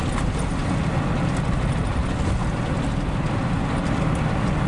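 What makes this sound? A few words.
car interior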